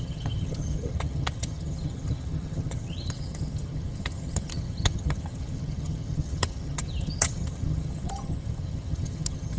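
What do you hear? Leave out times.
Wood fire crackling: scattered sharp pops at irregular intervals over a steady low rumble.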